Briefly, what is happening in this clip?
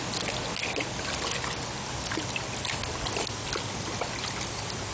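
A puppy pawing and splashing in a plastic tub of water.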